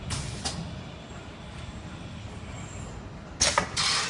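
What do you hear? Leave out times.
A semi-automatic capsule filling machine and its workshop: a steady low hum with scattered sharp metallic clicks and knocks.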